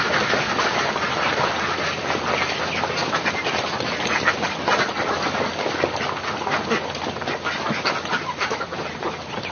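A large flock of domestic ducks at feeding, many quacking at once in a dense, continuous chorus that gradually gets quieter.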